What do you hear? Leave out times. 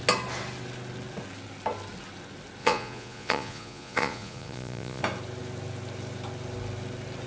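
Wooden spoon stirring seafood and celery in a stainless steel saucepan.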